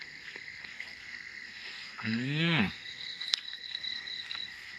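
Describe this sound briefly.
Crickets trilling steadily at night.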